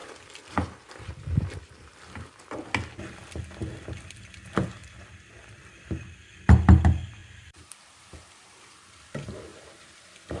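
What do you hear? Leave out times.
Wooden spoon stirring rice grains as they toast in a nonstick pot, the grains scraping and rustling with irregular knocks of the spoon against the pot.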